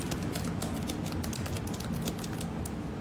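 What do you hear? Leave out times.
Typing: a steady stream of quick, irregular key clicks over a low room hum.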